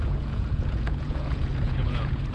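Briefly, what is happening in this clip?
Sea-Doo Fish Pro personal watercraft's engine idling, a steady low hum, with water sloshing and splashing around the hull.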